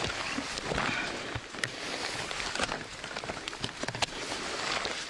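Steady rushing noise of wind and rain on an action camera's microphone, with scattered sharp clicks and knocks from the motorcycle's luggage being handled.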